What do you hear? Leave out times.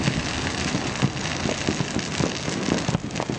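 Many firecrackers and fireworks going off at once, near and far, in a dense, unbroken crackle of pops and bangs.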